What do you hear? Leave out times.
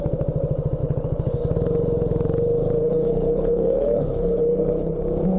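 KTM 200 Duke's single-cylinder four-stroke engine thumping at low revs as the bike rolls slowly.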